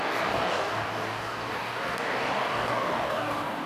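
Mercedes A45 AMG's 2.0-litre turbocharged four-cylinder engine idling steadily, with no revs.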